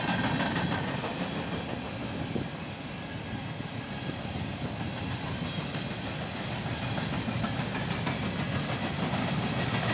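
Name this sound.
freight train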